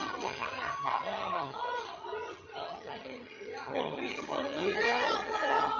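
Several people talking over one another, a murmur of chatter with no single clear voice.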